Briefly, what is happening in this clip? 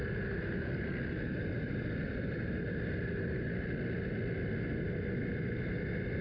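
Motorcycle engine running on the move, its pitch drifting slowly up and down, under a steady rush of wind and road noise on the onboard microphone.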